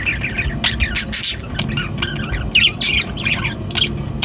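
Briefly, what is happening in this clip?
A flock of budgerigars chattering: a dense, unbroken stream of rapid chirps, warbles and sharp clicking squawks.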